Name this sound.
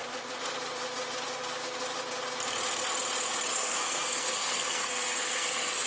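milling machine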